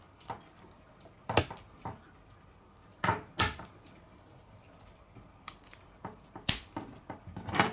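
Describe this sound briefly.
Plastic K'nex rods and connectors snapping and clicking together as they are put together by hand: irregular sharp clicks, a few much louder than the rest, with soft plastic rattling and rubbing between them.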